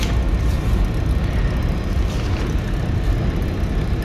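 A steady low rumble, with a few faint rustles of paper as the printed drill planner sheets are handled and the page is changed.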